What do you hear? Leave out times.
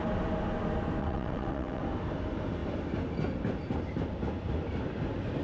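A train running through the station, its wheels clattering rhythmically over the rail joints.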